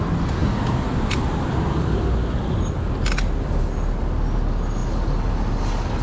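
Steady low rumble of wind buffeting a GoPro microphone while a mountain bike is ridden, with a few sharp clicks.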